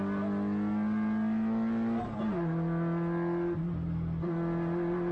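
Peugeot 106 race car's carburetted 1.4-litre four-cylinder engine pulling hard up a hill climb, its pitch creeping up, then dropping with a short dip about two seconds in as it shifts up a gear, and holding steady after a brief break near four seconds in.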